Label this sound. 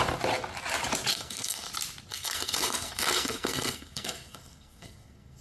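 booster pack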